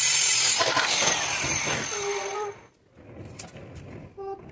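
Small handheld electric circular saw cutting through plywood: a loud, high-pitched whine mixed with the noise of the cut. It stops abruptly about two and a half seconds in.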